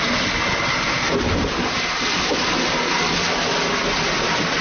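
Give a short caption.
A jet of water from a garden hose splattering steadily into a filled inflatable pool, with a child splashing and kicking in the water; a few louder splashes stand out.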